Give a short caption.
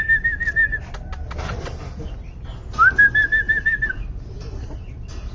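German Shorthaired Pointer puppies whining.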